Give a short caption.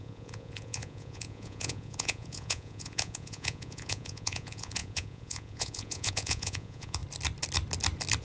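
Lock pick raking the pin tumblers of a cheap Kinzo 30 mm padlock held under tension.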